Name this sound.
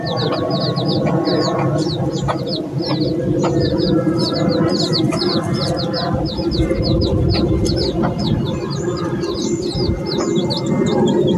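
chicken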